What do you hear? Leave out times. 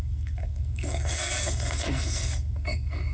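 Close-miked chewing of a large cooked shrimp: irregular wet clicks and crunches of the mouth.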